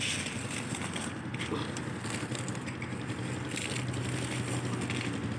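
Biscuits being crumbled by hand on a paper plate: scattered dry crunching and crackling, with one sharp click about one and a half seconds in. Under it runs the steady low hum of an engine.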